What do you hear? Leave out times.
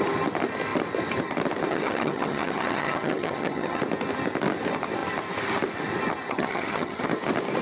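Aerial fireworks going off in a dense, continuous barrage of shell bursts and rapid crackling pops.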